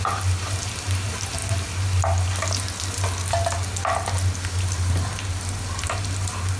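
Boiled potatoes sizzling in hot oil in a pan while a steel spoon scrapes and clinks against the pan, lifting them out once they are fried golden; the sharpest clink comes about four seconds in. A steady low hum runs underneath.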